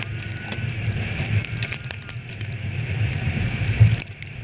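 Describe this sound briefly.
Polaris snowmobile running along a snow trail, a steady engine note with rushing noise above it, with a few sharp thumps along the way.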